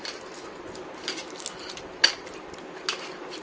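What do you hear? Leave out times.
Soaked tamarind being squeezed and worked by hand in water in a steel bowl with a strainer: irregular light clinks and taps of hand and strainer against the steel.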